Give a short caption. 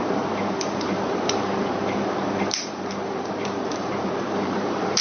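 Small painted plastic model-kit parts clicking as they are pressed and snapped together by hand: a scattering of sharp clicks.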